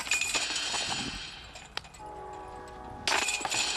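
Golf discs striking the hanging chains of a metal disc golf basket: a sudden clattering jangle of chains that rings and fades, a ringing metallic tone about two seconds in, then a second chain strike a little past three seconds.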